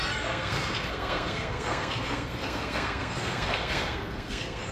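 Balls rolling and clattering through the wire tracks of a large rolling ball sculpture, with scattered clicks and knocks over a steady noisy background.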